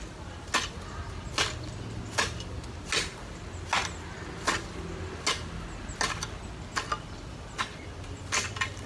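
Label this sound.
hoe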